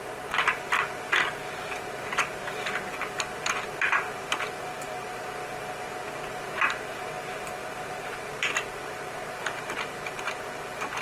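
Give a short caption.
Computer keyboard keystrokes as code is typed and lines are indented, in irregular clusters with pauses between them.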